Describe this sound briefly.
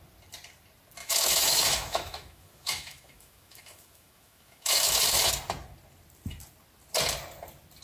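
A 2-ton chain fall (manual chain hoist) hand-pulled in strokes under load: the chain rattles and the ratchet pawl clicks.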